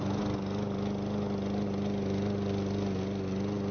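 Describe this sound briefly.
Briggs & Stratton single-cylinder four-stroke engine on a walk-behind push mower running steadily while cutting grass.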